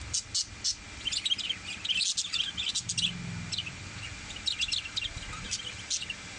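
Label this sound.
budgerigar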